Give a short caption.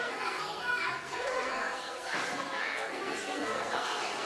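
Many young children's voices chattering and calling over one another in a large hall, with adult voices mixed in.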